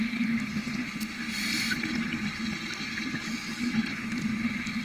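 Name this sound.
water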